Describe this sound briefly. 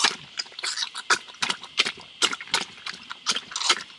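Newborn wild boar piglets squealing and grunting in many quick, short calls, over a steady high-pitched background hum.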